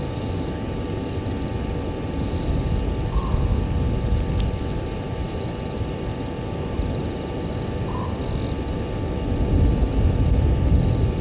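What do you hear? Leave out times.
Night insects calling.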